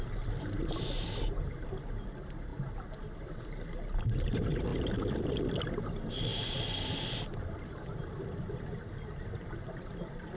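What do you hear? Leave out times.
Scuba diver breathing through a regulator underwater. Short hissing inhalations alternate with louder bursts of bubbling exhaust, about four breaths in all.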